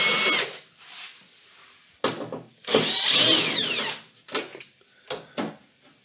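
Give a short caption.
Bosch cordless drill-driver backing out screws, its motor whining in short runs.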